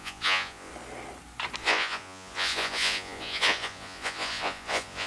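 Long cardboard carton being opened by hand: crackling and rustling of the cardboard, with sharp cracks about half a second and two seconds in.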